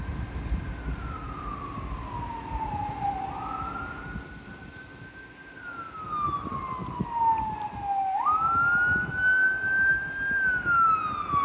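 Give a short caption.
Fire engine siren wailing: each cycle rises quickly.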